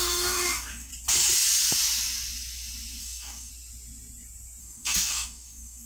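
M7 railcar toilet flushing into its stainless-steel bowl. A loud hiss of spraying water and air carries a steady tone and stops about half a second in. A second spray starts shortly after and fades away, and a brief hiss follows near the end.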